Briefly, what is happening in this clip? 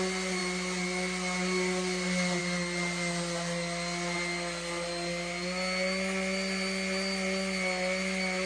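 Electric orbital sander running loud and steady on wood.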